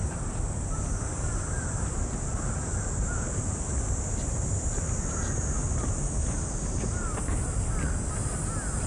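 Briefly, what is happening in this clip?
Crows cawing on and off over a steady, high-pitched cicada drone, with a low rumble underneath.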